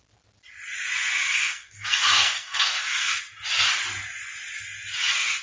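Small robot car's drive motors whirring as it drives across the arena toward the light, in a few long runs with short breaks between them.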